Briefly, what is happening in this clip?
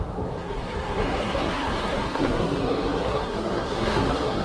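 Ocean surf breaking and washing up a sandy beach.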